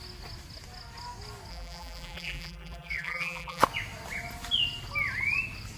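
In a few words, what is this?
animal calls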